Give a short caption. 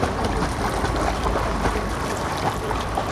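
Swimmers splashing in a pool: a steady wash of water noise with many small irregular splashes from kicking legs and arm strokes.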